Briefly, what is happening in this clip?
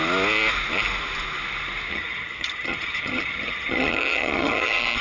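Dirt bike engine on the move.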